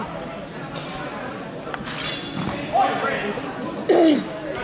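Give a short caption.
HEMA training swords clashing blade on blade several times: sharp clacks, one with a brief metallic ring.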